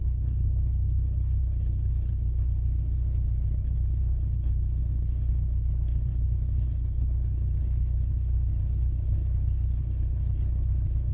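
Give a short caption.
Subaru STI's turbocharged flat-four engine running through its exhaust at a steady engine speed: a low, even rumble with no revving.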